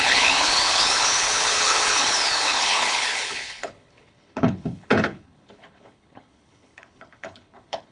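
Electric drill with a large triangular-tipped wood bit boring through a soft plastic bottle bottom. It runs for about four seconds with a whine that rises and then falls, stops suddenly, and is followed by a few knocks and clicks as the bottle is handled.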